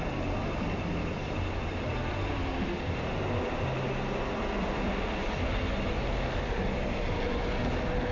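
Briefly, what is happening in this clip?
Steady, loud rumbling ride noise from a moving bike: wind buffeting the microphone over road noise.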